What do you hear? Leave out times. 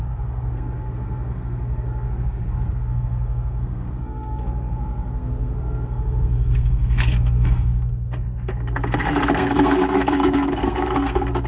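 Steel tow chains jangling and clanking as they are handled at the back of a tow truck, in several spells.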